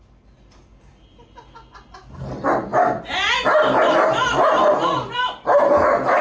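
Dogs play-fighting: a long-coated German Shepherd and another dog break into loud, rough growling and barking about two seconds in, after a quiet start.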